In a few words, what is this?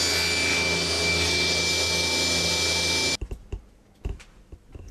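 table saw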